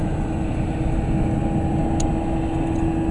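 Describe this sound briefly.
A boat motor runs with a steady hum over a low rumble.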